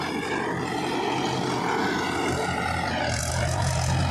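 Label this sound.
tractor engine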